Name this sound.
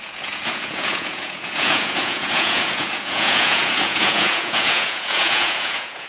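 plastic bag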